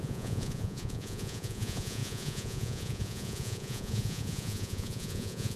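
Inside a car driving fast on a wet highway in rain: a steady engine and tyre drone, with rain and spray hissing against the windshield.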